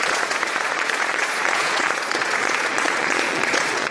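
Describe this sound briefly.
Audience applause in a lecture hall.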